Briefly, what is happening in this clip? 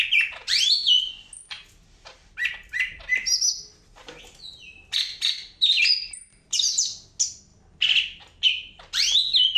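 Caged cucak ijo Medan (yellow-headed green leafbird) singing hard: a near-continuous stream of short, varied, fast-sweeping high notes with only brief pauses.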